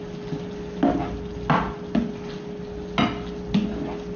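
Pork and pepper stir-fry being stirred in a frying pan with tongs and a spatula: about six scraping knocks of the utensils against the pan at irregular intervals, over a faint sizzle of frying.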